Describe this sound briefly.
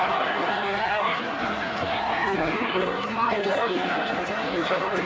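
Boxing crowd shouting and chattering, many voices overlapping.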